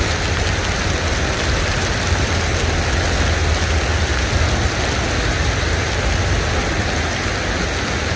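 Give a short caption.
Light rain falling on river water and the bank, a steady even hiss.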